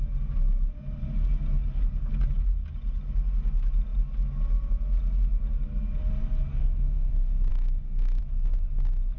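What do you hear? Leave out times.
Komatsu WA270 wheel loader's diesel engine running under load with a steady low rumble, and a faint whine that rises and falls as the machine drives and pushes snow.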